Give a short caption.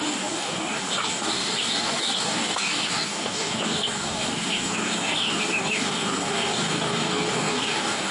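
Outdoor ambience of many small birds chirping in the background over a steady high hiss.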